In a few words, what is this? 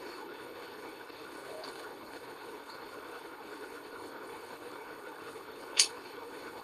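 handling noise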